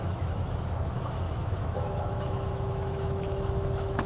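Steady outdoor background rumble and hiss, with a faint steady hum that comes in about halfway through.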